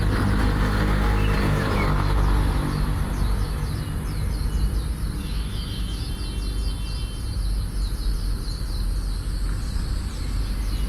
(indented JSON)
{
  "title": "Shuangxi Park, Taipei - Early in the morning",
  "date": "2012-06-23 05:00:00",
  "description": "Shuangxi Park and Chinese Garden, Sony PCM D50 + Soundman OKM II",
  "latitude": "25.10",
  "longitude": "121.53",
  "altitude": "18",
  "timezone": "Asia/Taipei"
}